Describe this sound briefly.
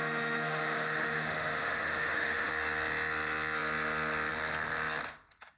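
Cordless DeWalt SDS rotary hammer in chisel mode, its flat chisel bit hammering and shaving back brick to recess a socket back box.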